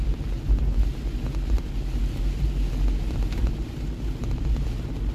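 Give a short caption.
Inside a moving car in heavy rain: a steady low rumble of engine and tyres on the wet road, with the hiss of rain on the car.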